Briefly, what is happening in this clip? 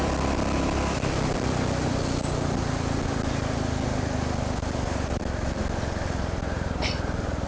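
Royal Enfield Classic 350's single-cylinder engine running on the move through a short Punjab silencer with the catalytic converter kept, heard from the rider's seat. The exhaust note is steady, loud and somewhat bassy and softened, its pitch dipping and rising a few times as the throttle changes.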